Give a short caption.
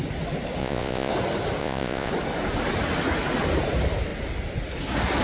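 Sea waves washing onto the shore in a steady hiss.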